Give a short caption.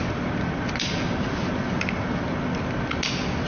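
Small dissecting scissors snipping at the base of a narrow-clawed crayfish's big claw, cutting through the shell at the coxa.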